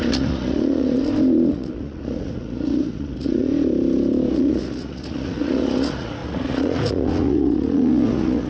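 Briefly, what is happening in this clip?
Gas Gas 350F single-cylinder four-stroke enduro motorcycle engine ridden hard on a sandy trail, its revs rising and falling constantly with the throttle, with clattering from the bike over rough ground.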